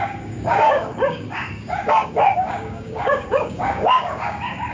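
Japanese Spitz dogs giving a rapid run of short, high yips and whines, several a second, some rising in pitch.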